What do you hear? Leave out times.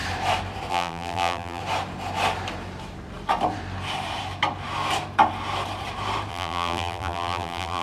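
A plastering tool scraping and rubbing over cement render on a wall, in repeated stretches of strokes with short pauses between them.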